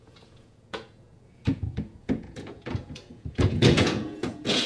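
Plastic-coated wire freezer shelf being fitted back into the plastic liner of a side-by-side refrigerator's freezer: a run of clicks, knocks and rattles, sparse at first and busiest and loudest about four seconds in, with a short scrape just after.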